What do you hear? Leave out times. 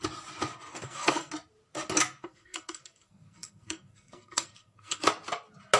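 A cloth rubbing and wiping the plastic parts of an electric juicer in uneven scrubbing strokes, with sharp plastic clacks and knocks as the pieces are handled and fitted back together.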